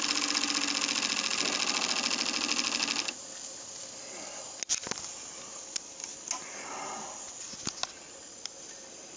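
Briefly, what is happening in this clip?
TVR1A model steam engine running steadily.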